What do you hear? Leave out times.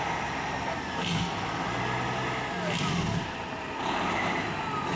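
Fire engine running as it approaches.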